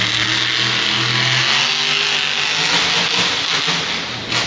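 Monster truck's supercharged V8 running as it drives, getting louder about two seconds in, with several short sharp pops in the second half.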